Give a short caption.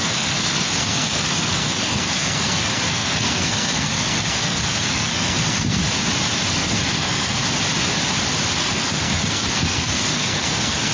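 Steady rush of river water tumbling over rocks into a pool, an even roar with no breaks.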